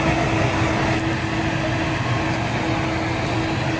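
Steady hum and noise of an electric fan running beside a charcoal seekh-kebab grill, over the constant din of a busy street.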